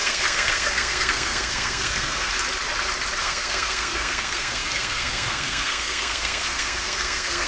water well, Studenci, Maribor - high waters, breathing murmur
rain through summer and early autumn, everything swollen, as waters are high breathing of this concrete well is audible
Maribor, Slovenia, 16 September 2014, 19:01